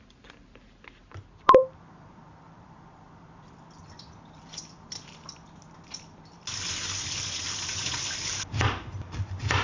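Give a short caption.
Paper and a clear plastic ring binder being handled with light taps and rustles.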